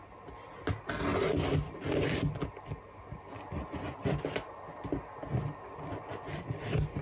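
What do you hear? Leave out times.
A knife slitting the packing tape on a cardboard box, with the box handled.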